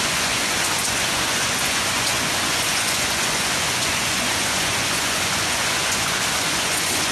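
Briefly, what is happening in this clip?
Steady rain falling on dense leafy vegetation: an even hiss with scattered drop ticks.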